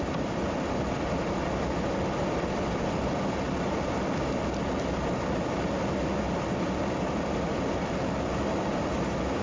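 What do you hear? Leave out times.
Strong blizzard wind blowing and buffeting, heard with low vehicle rumble from inside the cabin. The sound cuts between clips.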